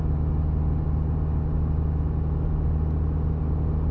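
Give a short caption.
Vehicle engine pulling steadily under load with tyre and road noise, heard from inside the cabin while climbing a long steep grade.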